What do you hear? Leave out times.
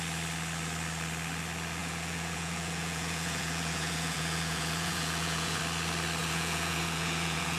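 Kubota M7950DT tractor's diesel engine running steadily under load while pulling a rotary tiller through a wet rice field.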